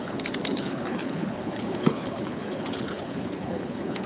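Busy street background with scattered light clicks and clinks, and one sharp knock about two seconds in.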